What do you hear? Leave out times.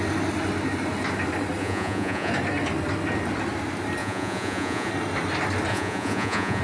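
Hydraulic excavators' diesel engines running steadily under load, with scattered metallic clanks.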